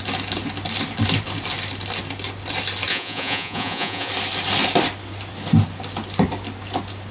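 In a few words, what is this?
plastic bag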